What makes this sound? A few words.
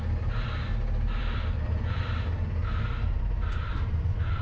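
backup alarm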